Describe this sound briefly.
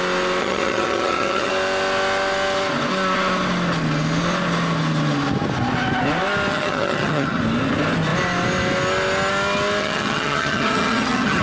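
Classic Mini race car's A-series four-cylinder engine running hard at racing speed, heard from inside the cabin.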